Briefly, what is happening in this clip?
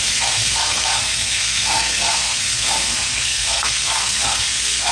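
Pork frying in hot oil, a steady sizzle, with soft irregular knocks of a knife chopping cooked pork belly on a wooden board.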